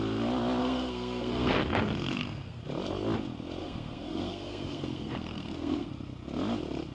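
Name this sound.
dirt bike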